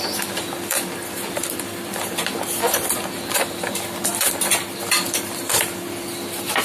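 Irregular light clicks and ticks, about seven in all with the sharpest near five and a half seconds in, over a faint steady hum.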